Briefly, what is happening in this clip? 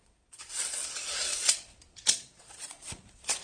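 Cardboard box being cut open with a utility knife: the blade rasps through tape and cardboard in irregular strokes, with tearing and rustling and a few sharp clicks.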